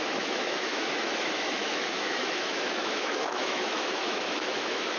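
Steady outdoor background hiss with no clear single source, and a short louder rustle about three seconds in.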